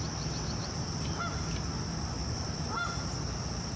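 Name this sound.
goose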